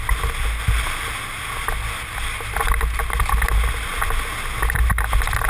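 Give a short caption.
Wind buffeting a helmet camera's microphone on a fast downhill mountain-bike descent, with tyres on loose rocky dirt and many sharp knocks and rattles as the bike hits stones.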